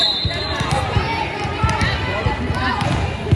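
Volleyball gym ambience: voices of players and spectators with repeated ball thumps echoing in the hall. There is a short, high, steady referee's whistle just after the start and one sharp ball smack near the end.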